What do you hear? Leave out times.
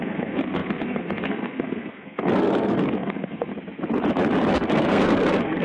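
Strong storm wind buffeting the microphone on a ship's deck in heavy seas, mixed with the rush of breaking water along the hull.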